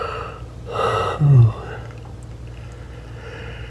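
A man's audible breathing: a breath in and a breath out, ending in a short voiced sigh that falls in pitch about one and a half seconds in, then quiet room tone.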